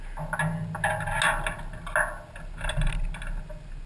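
Clicks, knocks and rustling from someone handling gear in the open cockpit of a Hy-Tek Hurricane ultralight, with two sharp knocks about a second and a half and two seconds in.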